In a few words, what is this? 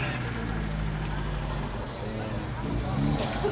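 car engine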